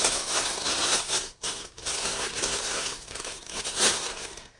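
Clear plastic bag crinkling and rustling as a monitor stand arm is handled and pulled out of it. The crinkling stops about a second before the end.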